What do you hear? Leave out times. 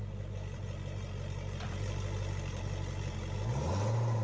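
Mercury 200 hp Pro XS V8 four-stroke outboard running out of the water on a garden-hose flush, revved up and down repeatedly.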